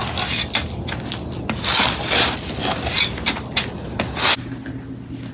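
Irregular rustling and scraping with many sharp clicks, which cut off suddenly about four and a half seconds in, leaving a faint steady hum.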